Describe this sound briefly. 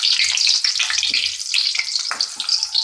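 Sliced onions sizzling and crackling in hot oil, being fried golden brown.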